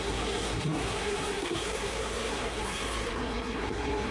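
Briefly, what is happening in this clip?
Clear plastic protector cases holding Funko Pop boxes being handled, giving a few soft knocks and taps.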